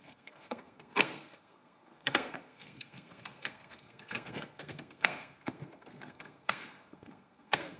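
Lower plastic interior trim cover of a VW Golf 5 being pushed back into place: a string of irregular plastic clicks and knocks, with about five sharper snaps spread through it.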